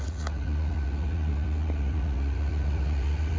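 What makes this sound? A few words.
welding arc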